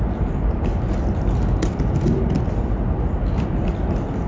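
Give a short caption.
Room tone of a press conference hall: a steady low rumble with a few faint, scattered clicks.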